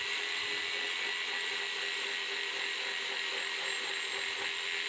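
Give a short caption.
Reciprocating saw (Sawzall) running steadily as its blade trims the uneven top of a wooden deck post flat.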